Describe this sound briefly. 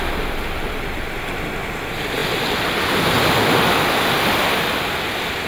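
Surf washing onto a beach.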